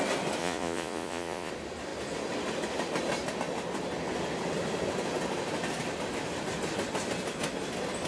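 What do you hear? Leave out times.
Railroad cars rolling past with wheels clattering over the rail joints: a steady, unbroken rumble with scattered clicks and no horn.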